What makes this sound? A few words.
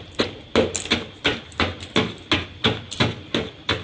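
chalk crushing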